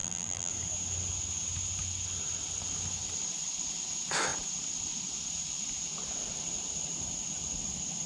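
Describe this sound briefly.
Insects droning in one steady high-pitched tone.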